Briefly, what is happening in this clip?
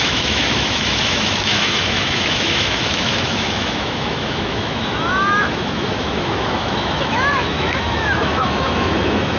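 Splash-pad fountain jets spraying and splattering onto wet paving, a steady rush of water, with children's short shouts now and then.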